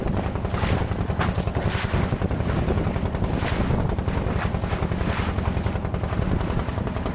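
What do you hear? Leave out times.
Small wooden river boat's engine running steadily under way, with water rushing and splashing against the hull.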